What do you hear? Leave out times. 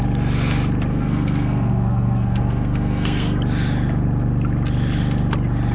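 A small engine on a bowfishing boat running at a steady speed, a constant deep hum.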